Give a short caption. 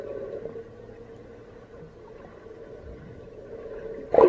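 Muffled underwater sound in a large aquarium tank.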